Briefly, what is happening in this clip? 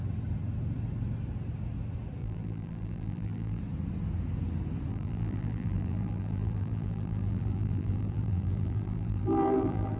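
Freight cars of a passing CSX train rumble steadily over the rails. Over this, an approaching CSX diesel locomotive sounds its horn.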